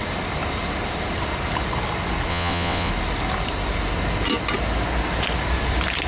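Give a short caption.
Hot water poured from a small camping kettle into an enamel mug over a steady hiss.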